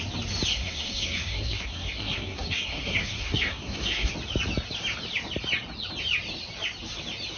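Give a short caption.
Chickens peeping steadily.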